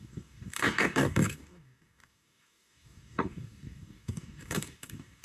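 Wooden boards being knocked and pried loose. A quick run of sharp wood knocks and cracks comes about half a second in, then scattered knocks and scraping follow over the last few seconds.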